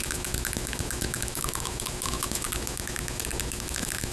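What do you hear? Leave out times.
Acrylic nail tapping and scraping against front teeth, close to the microphone: a rapid, uneven run of small sharp clicks and scratches.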